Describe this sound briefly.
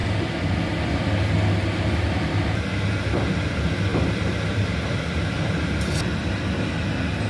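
A steady low mechanical hum, like a fan or appliance running, with a few faint light clicks.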